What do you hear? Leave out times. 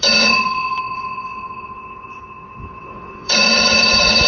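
Bell of a 1950 C.T. Luxe white bakelite telephone ringing: a short first burst.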